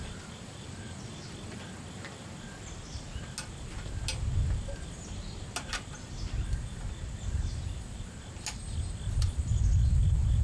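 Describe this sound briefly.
Scattered sharp clicks and taps of a ramrod and loading gear as a bullet is worked down the barrel of a .45 caliber muzzleloader. Steady high insect chirring runs throughout.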